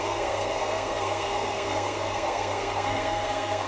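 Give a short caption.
Mini lathe running steadily while turning aluminium stock.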